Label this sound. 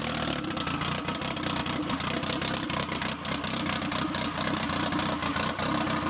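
car engine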